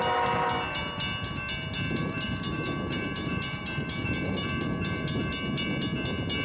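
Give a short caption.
Lead GE C45ACCTE diesel locomotive's air horn sounding a multi-note chord in the grade-crossing pattern: long, long, short, long.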